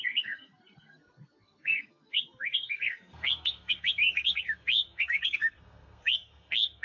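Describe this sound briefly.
Red-whiskered bulbul singing in short, quick, repeated chirping phrases.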